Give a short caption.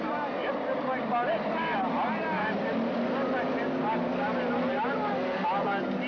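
Several stock-car engines racing on a dirt track, revving up and down, their notes overlapping in many rising and falling pitches.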